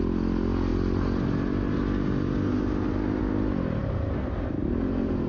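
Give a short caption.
Yamaha dirt bike engine running while ridden down a paved street, its pitch climbing under throttle and dropping back several times as it shifts gears or backs off.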